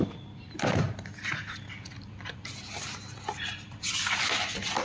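Paperback workbooks being handled and slid over one another: a sharp tap a little under a second in, small clicks, and a rustle of paper and plastic wrapping about four seconds in.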